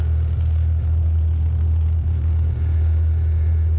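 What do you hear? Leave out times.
Motor vehicle driving along a rough dirt road, its engine and running gear giving a steady low rumble, with a few knocks and rattles from bumps.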